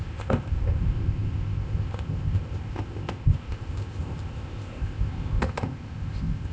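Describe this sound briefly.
Scattered clicks and taps of hands working on a car dashboard's plastic panels, wiring harness and screws, over a steady low rumble.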